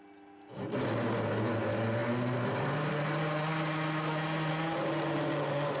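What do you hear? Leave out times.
Metal lathe running while a twist drill in the tailstock bores into hard steel stock: a steady hum of motor and spindle with the cutting noise.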